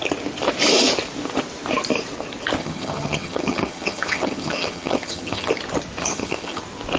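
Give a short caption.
Close-miked eating sounds.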